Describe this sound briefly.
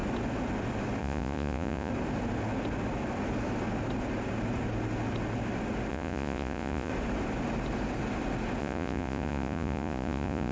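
Steady road and engine noise heard inside a car driving on a snow-covered highway.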